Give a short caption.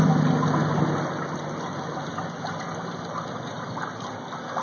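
Water still running and trickling inside an ice-encrusted fountain, a steady wash.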